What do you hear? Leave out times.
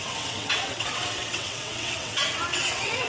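Fried rice sizzling on a teppanyaki flat-top griddle while two metal spatulas scrape through it and clack against the hot plate.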